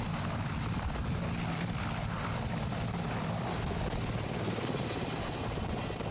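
Erickson Air-Crane (Sikorsky S-64 Skycrane) heavy-lift helicopter hovering low: the fast, steady beat of its rotor blades under a high, steady turbine whine.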